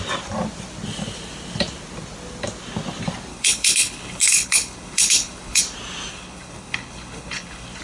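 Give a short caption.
A G1 Optimus Prime Transformers toy being handled and transformed by hand.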